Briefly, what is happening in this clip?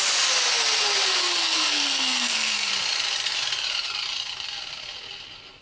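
MaxExtra MX8116 angle grinder with a toothed cutting disc running free at full speed with a high whine.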